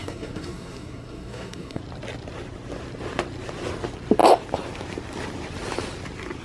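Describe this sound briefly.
Denim jeans rustling and scraping on carpet as they are handled with a cat wriggling inside one leg.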